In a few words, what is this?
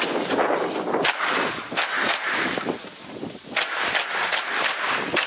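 shotgun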